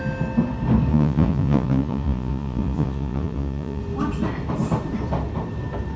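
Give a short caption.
Kawasaki C151 MRT train running at speed, heard from inside the car: a steady low rumble of wheels on rail.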